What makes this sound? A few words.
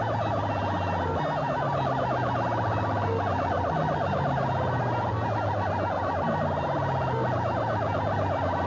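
loudspeakers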